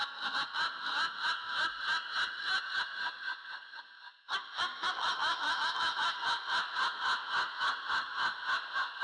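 High-pitched witch's cackle in a woman's voice: a rapid run of "ha-ha-ha" bursts, about four a second, in two long peals. There is a short break about four seconds in, and the second peal fades away at the end.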